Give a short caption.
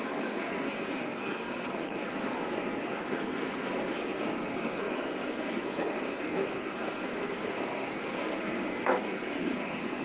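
Crickets chirping in a steady, high, finely pulsing chorus.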